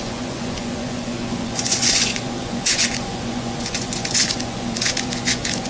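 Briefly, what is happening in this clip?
Powdered sugar being sifted over a paper stencil.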